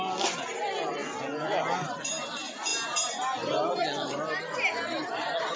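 Crowd chatter: many people talking at once, with a sharp clink about half a second in.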